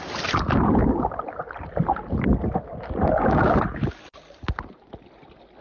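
Water splashing and sloshing as people plunge under in a river pool, in two loud surges, then a few sharp clicks as it settles.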